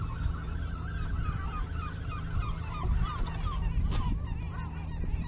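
A flock of gulls calling, many short overlapping cries one over another, over a steady low rumble.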